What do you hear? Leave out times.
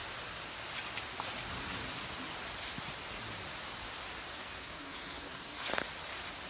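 Steady high-pitched drone of forest insects.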